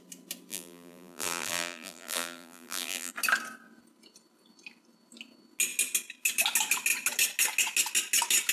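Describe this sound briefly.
Kitchen utensils clinking on dishes: a spoon tapping in a ceramic ramekin, a few sharp knocks on a bowl.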